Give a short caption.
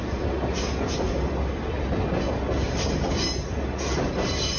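Sagano scenic trolley train running along the track, a steady rumble of wheels on rails with frequent irregular clacks and rattles, heard from an open-sided carriage.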